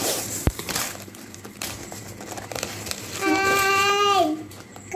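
Gift wrapping crinkling and tearing as a box is unwrapped by hand, with one sharp click about a second in. Past the middle, a young girl lets out one long delighted cry that falls in pitch at the end.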